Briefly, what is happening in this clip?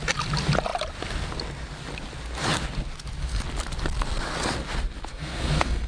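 Wind buffeting the microphone, with a rushing rustle and a few sharp clicks from handling close to it.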